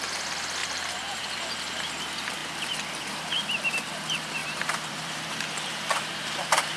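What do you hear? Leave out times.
A horse trotting on a sand arena's footing, its hoofbeats soft over a steady outdoor background.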